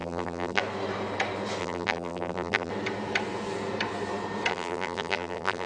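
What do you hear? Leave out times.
SAP-610 semi-automatic paper punching machine running.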